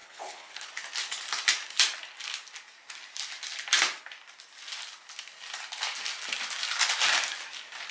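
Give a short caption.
Gift-wrapping paper crinkling and rustling in a man's hands as a present is unwrapped carefully rather than torn open. Irregular crackles.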